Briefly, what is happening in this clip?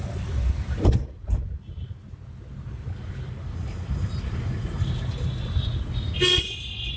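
Road traffic heard from inside a car driving across an iron bridge: a steady low rumble of the car's engine and tyres, with vehicle horns honking several times.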